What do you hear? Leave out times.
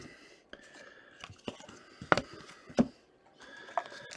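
Hockey trading cards being handled: soft rustling and sliding of cards against one another and the hands, broken by a few light clicks and taps.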